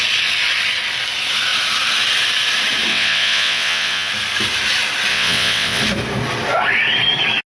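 Meat sizzling steadily in a hot frying pan over a gas burner. Near the end a pitched sound slides upward just before the sound cuts off suddenly.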